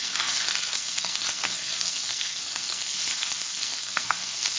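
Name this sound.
frying food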